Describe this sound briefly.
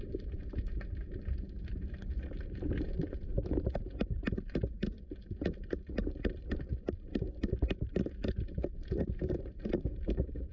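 Underwater sound through a diving camera: a low, muffled water rumble with many sharp crackling clicks.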